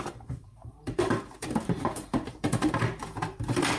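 Irregular plastic clicks and knocks from handling a Goldair food processor, as the feed-tube pusher is fitted into the lid, loudest about a second in and just before the end. The motor is not running.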